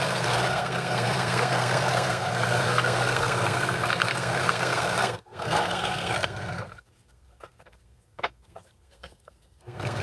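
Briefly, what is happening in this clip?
Scroll saw with a No. 5 blade running and cutting through a thick wooden blank, with a steady motor hum under the sawing.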